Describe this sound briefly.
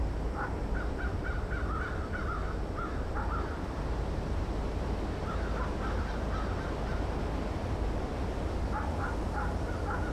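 Crows cawing in several bursts of short, repeated calls over a steady low rumble.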